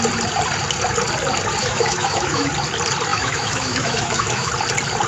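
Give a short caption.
Koi pond fountain running, its water falling into the pond with a steady, unbroken trickling and splashing.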